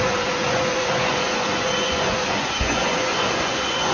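Steady whirring of a running appliance motor, with a constant hum under the noise and a couple of soft low thumps.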